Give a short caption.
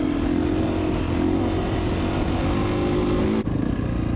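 Dirt bike engine running as the bike is ridden across rough ground.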